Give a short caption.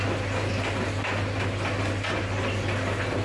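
Arcelik front-loading washing machine tumbling its load in water during the rinse: a steady low motor hum under sloshing water and laundry splashing in the drum, with scattered small clicks and knocks.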